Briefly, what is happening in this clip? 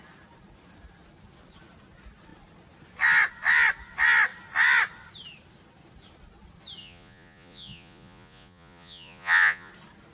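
House crows cawing.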